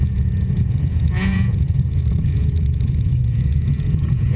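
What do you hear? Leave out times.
A folkrace car's engine, heard from inside its cabin, racing over a dirt track. Its pitch climbs and falls again and again as it accelerates, shifts and lifts, over a heavy steady rumble.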